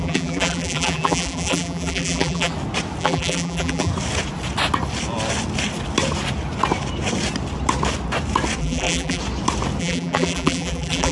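Tennis rally on a clay court: a ball struck back and forth by rackets, sharp pops about once a second, some coming in quick succession, with softer ball bounces and footsteps between.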